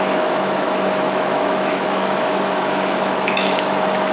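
Steady electrical hum and hiss of room background, with one constant mid-pitched tone. About three and a half seconds in there are a few faint light clicks or rustles as the foil-wrapped match bundle is handled on the counter.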